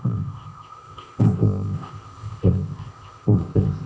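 A person's voice in short, muffled bursts of a syllable or two, with pauses between, over a faint steady high-pitched hum.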